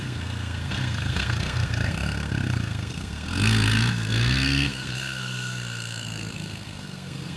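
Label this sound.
dirt bike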